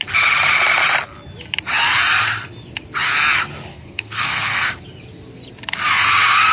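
Radio-controlled toy dump truck's electric drive motor and gearbox whirring in six short bursts as the throttle is pulsed, the pitch wavering within each burst.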